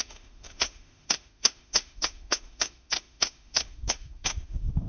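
A mallet rapping a loaded Ruger SR9 pistol about fourteen times in quick succession, roughly three sharp knocks a second, in a test of whether the recalled pistol will inertia-fire when struck. The round does not go off: no shot among the strikes.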